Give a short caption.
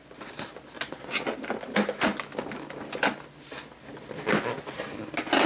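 A cat crunching and chewing a cookie.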